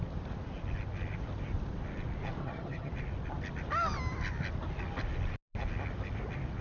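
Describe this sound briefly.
Outdoor nature recording.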